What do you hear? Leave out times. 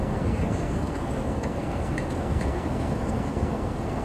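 A car driving along a snow-patched road: a steady low rumble of engine and tyres, with scattered small ticks and crackles.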